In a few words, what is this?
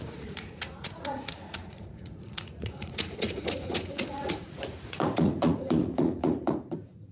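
spinning tops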